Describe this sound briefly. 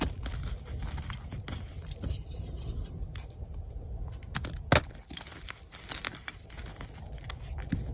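Gym chalk blocks being broken and crushed by hand, crumbling with soft crunches and irregular crackles, with a few sharper snaps spread through.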